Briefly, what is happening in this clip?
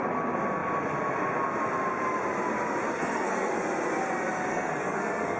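Boeing 777-300ER's twin GE90 turbofans at takeoff thrust, a loud steady jet noise as the airliner climbs out overhead. A whining tone falls in pitch as it passes over and moves away.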